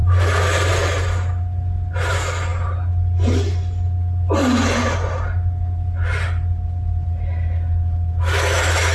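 A woman breathing hard through the effort of kettlebell front raises: about seven audible breaths and exhales, spaced a second or two apart, the sharpest one about four and a half seconds in.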